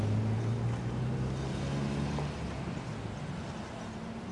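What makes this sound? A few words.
car engine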